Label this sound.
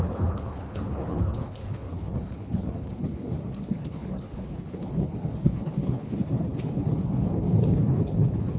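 thunderstorm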